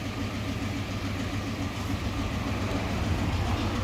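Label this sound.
truck engine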